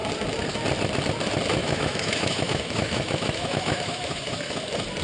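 Airsoft electric rifle firing full-auto, a fast steady rattle of shots that quickly empties a magazine.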